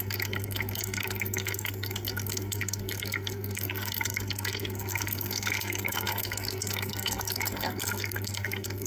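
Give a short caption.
Aquarium water trickling with fast, irregular drips and small splashes over a steady low hum.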